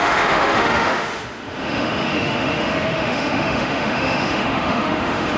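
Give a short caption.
Twin-engine jet airliner turbofans.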